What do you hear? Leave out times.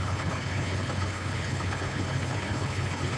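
Hardinge HLV-H toolroom lathe running steadily, with its power feeds engaged: a constant motor and gear hum. A few faint clicks come through.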